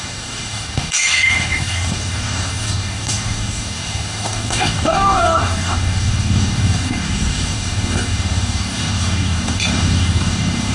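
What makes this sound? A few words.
bat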